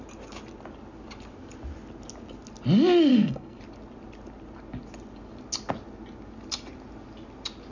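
A man chewing a soft mouthful of creamed spinach, with a few faint mouth clicks. About three seconds in he lets out one loud "mmm" of enjoyment that rises and then falls in pitch.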